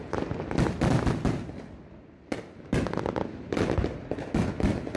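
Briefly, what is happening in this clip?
Many fireworks going off at once: a dense, irregular run of bangs, pops and crackles that hardly lets up.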